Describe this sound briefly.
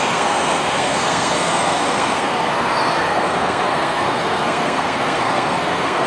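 Steady, even rumble of outdoor background noise.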